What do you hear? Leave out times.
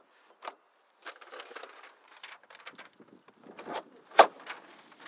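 Clicks, knocks and rustling of hands working inside a glider's cockpit.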